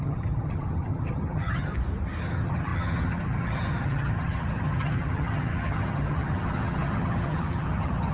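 A bird calling several times in quick succession, about one and a half to three and a half seconds in, over a steady low rumble.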